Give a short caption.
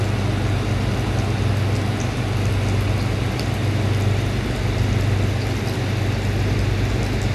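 Steady outdoor ambience: an even hiss over a continuous low hum, with no distinct events.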